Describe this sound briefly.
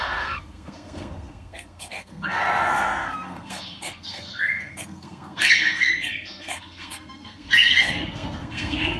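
Cockatiel nestlings calling in the nest box: a run of short raspy squawks.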